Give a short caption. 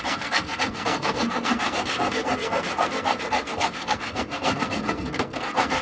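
Edges of freshly drilled holes in a tank wall being cleaned of burrs, a steady rasping and scraping that stops briefly a few times.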